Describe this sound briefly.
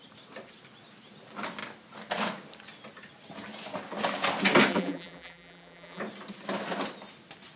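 A coonhound rummaging with its head in a loaded wagon: bags and packaging rustle and crinkle in irregular bursts.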